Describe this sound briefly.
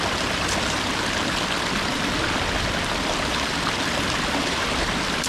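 Steady rushing of flowing water.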